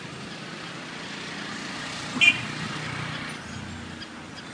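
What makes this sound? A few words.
ambience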